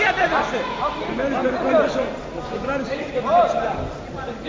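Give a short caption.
Several people's voices talking and calling out at once, indistinct.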